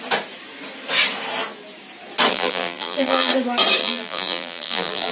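Metal spoon stirring cabbage and chana dal curry in an aluminium pot, scraping and clinking against the pot in irregular strokes that come thick and fast from about halfway through. Under it, a faint steady hiss of the curry simmering.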